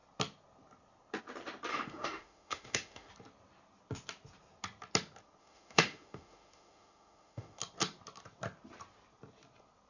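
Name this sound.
Lego bricks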